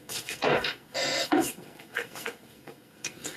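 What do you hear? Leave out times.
Tarot cards being handled, turned over and laid down on a table: an irregular string of soft clicks and card slaps.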